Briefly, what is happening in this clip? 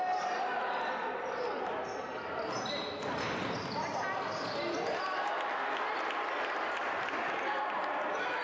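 Many overlapping voices talking at once in a school gym, with basketballs bouncing on the hardwood floor.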